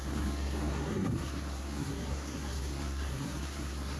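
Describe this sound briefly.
Tour boat's engine running steadily while the boat is underway.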